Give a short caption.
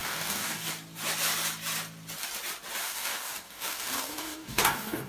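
Clear plastic and bubble-wrap packaging crinkling and rustling as it is handled and peeled off.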